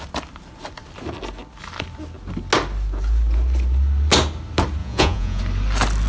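Plastic front bumper corner being pressed onto the car's front fender by hand: two sharp snaps about one and a half seconds apart, then two lighter clicks, as the bumper edge clips into place. A low steady rumble runs underneath.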